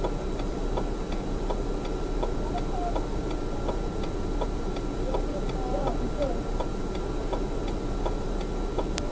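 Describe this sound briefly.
A car's flasher relay ticking steadily inside the cabin.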